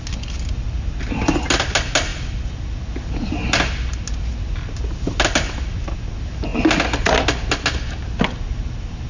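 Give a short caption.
Light metallic clicks and clinks, in short irregular clusters, from a soldering iron's hot tip being worked off and swapped for a smaller one.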